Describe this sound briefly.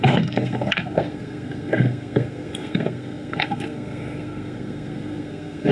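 Handling noise from a subwoofer amplifier circuit board and its soldered wire being turned over in the hands: scattered light clicks and knocks.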